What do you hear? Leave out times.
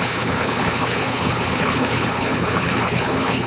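Steady background hum with an even hiss, unchanging throughout, like a running machine.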